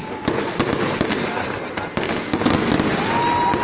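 Fireworks display: aerial shells bursting overhead in a rapid, irregular run of bangs and crackles.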